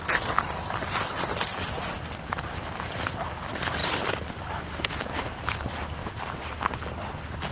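Footsteps walking through dry grass and patchy snow: an uneven run of crunching and rustling steps, with one louder crunch about half a second in.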